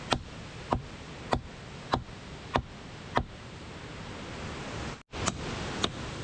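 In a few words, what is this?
chopping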